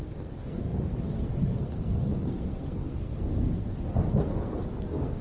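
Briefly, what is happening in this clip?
Thunderstorm: thunder rumbling again and again over steady rain.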